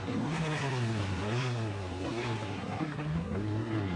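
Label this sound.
car engine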